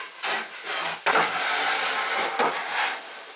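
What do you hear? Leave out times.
Wooden boards being handled and fitted into a wooden kitchen unit: a run of rubbing and scraping of wood on wood, broken by several sharp knocks.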